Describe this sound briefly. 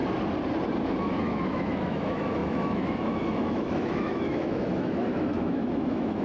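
Steel inverted roller coaster train running along its track, a loud steady roar, with people's voices and yells over it.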